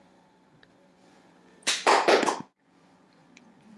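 A single short burst of hiss-like noise, under a second long, about two seconds in, over otherwise quiet room tone with a faint steady hum.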